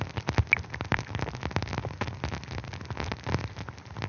Walking Holme Drips
Drips landing in the river ofrom a pipe stickjing out the wall